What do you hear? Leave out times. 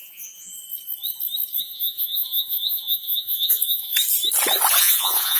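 An animal's rapid, high-pitched pulsing call, repeating steadily.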